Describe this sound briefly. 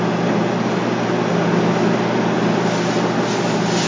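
Steady low hum and hiss of room ambience, like a fan or air conditioning running.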